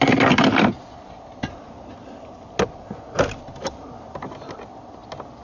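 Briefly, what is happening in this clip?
Hands working among wiring and plastic trim at an interior fuse box under a dashboard: scattered small clicks and knocks.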